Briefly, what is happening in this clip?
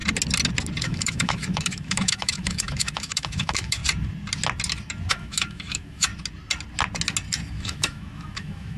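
A hand wrench working a 12 mm bolt loose on the engine, to slacken the serpentine belt.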